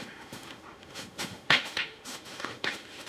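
East European Shepherd puppy scuffling on wet paving stones as it grabs and tugs a bite toy on a stick, with irregular scrapes and footfalls, the loudest about one and a half seconds in.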